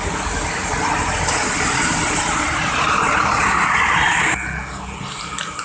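Road traffic passing close by: the engine and tyre noise of cars and motorbikes going past. The noise swells toward the middle and then cuts off suddenly about four and a half seconds in.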